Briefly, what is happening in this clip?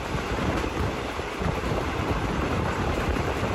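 Third-class passenger carriage of a moving train heard from inside: a steady running rumble with wheels clacking over the rail joints.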